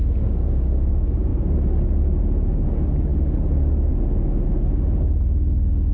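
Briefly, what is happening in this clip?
Steady low rumble of a fishing boat's engine running, with wind buffeting the microphone and water washing along the hull.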